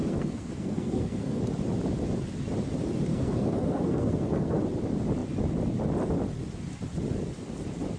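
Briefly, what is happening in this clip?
Wind buffeting the camera microphone.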